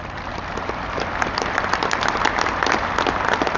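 Crowd applauding: many separate hand claps that build up over the first two seconds and then carry on steadily.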